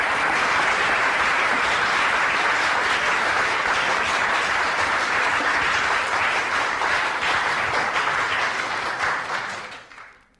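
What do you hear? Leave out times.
Audience applauding steadily, heard off a worn vinyl record.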